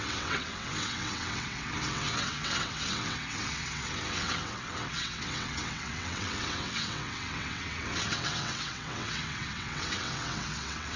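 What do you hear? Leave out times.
Honda UMK450T brush cutter's GX50 four-stroke engine running under load as its two-tooth blade cuts through tall grass.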